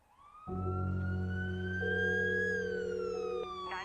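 A siren-like wail gliding slowly up in pitch and then back down, over a low steady drone that starts suddenly under a second in.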